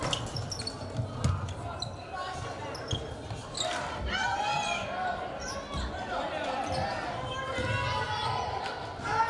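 A basketball dribbling and bouncing on a hardwood gym floor, with repeated thuds, and players' and spectators' voices echoing in the gym.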